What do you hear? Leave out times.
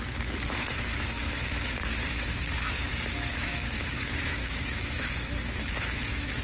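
Hot stone bibimbap bowl sizzling steadily, with a few faint scattered crackles as the rice scorches against the hot stone.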